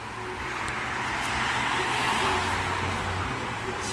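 A car passing by on the street, its road noise swelling to a peak about halfway through and then easing off.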